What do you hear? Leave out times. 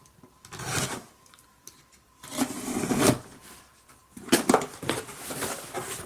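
Packing tape on a cardboard shipping box being slit with a small blade in several scratchy strokes.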